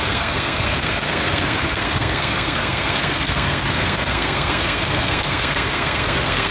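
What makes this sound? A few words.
rain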